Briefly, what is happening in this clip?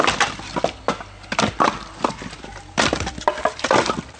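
Split firewood logs knocking and clattering together as they are tossed onto a woodpile and stacked, in irregular sharp clacks.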